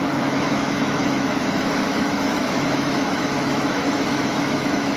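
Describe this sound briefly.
Heavy diesel engine running hard under load with a steady droning tone.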